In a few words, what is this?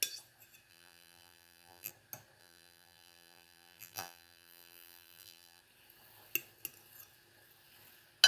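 fork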